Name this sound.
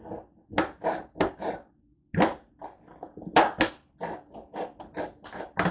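squeeze bottle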